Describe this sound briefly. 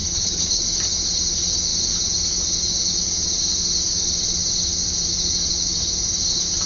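Night chorus of crickets, a steady high trill throughout.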